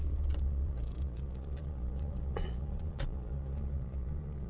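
Road and engine noise inside the cabin of a moving car: a steady low rumble, with a few faint clicks.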